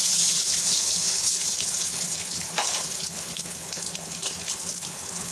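Dried red chillies, cumin seeds and bay leaves sizzling in hot mustard oil in a wok, a steady hiss that slowly dies down, with fine crackling and one sharp pop about two and a half seconds in.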